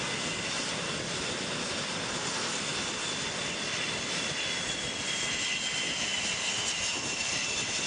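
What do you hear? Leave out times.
Turbine aircraft engines running on a carrier flight deck: a steady rushing noise with a high whine that slowly wavers in pitch.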